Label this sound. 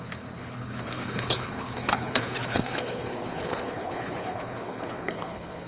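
helicopter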